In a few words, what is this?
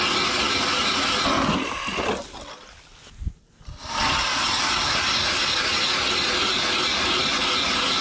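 ice auger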